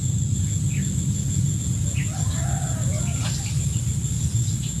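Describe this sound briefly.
Outdoor ambience: a steady high-pitched insect drone.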